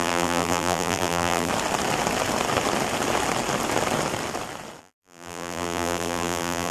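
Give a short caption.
Steady rain falling on bare dirt ground, an even hiss.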